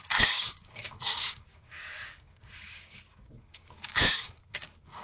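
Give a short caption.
Hard plastic numbered draw balls being handled.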